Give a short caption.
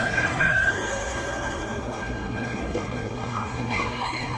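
A rooster crowing.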